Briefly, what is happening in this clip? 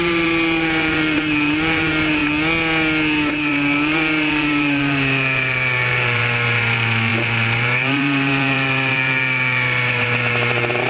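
Kawasaki KR150's single-cylinder two-stroke engine pulling hard.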